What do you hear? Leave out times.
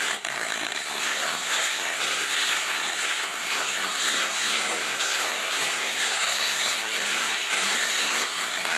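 A 10 kVA dual-resonant solid-state Tesla coil (DRSSTC) buzzing loudly through its arcs as it plays a MIDI tune, its spark discharge stepping from note to note.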